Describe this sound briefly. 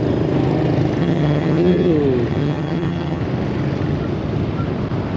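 City street traffic heard from a moving motorbike: steady engine and road noise with scooters and cars passing.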